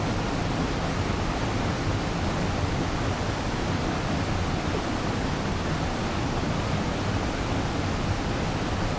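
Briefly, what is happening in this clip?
Fast whitewater of the Stroudwater River rushing over and around boulders close by, with a waterfall spilling over a dam just upstream: a loud, steady rush of water that does not change.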